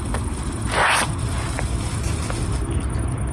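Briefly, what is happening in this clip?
Small youth-category firework burning out on paving.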